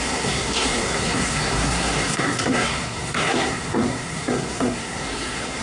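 Food frying and sizzling in a pan while it is stirred, with a run of short scrapes of the stirring utensil against the pan in the middle of the sizzle.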